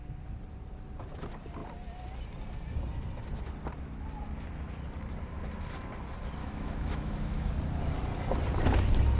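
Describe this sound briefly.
Pride Quantum Edge 3 Stretto mid-wheel-drive power wheelchair driving on concrete: a low motor-and-tyre rumble with a faint whine that grows steadily louder as the chair approaches.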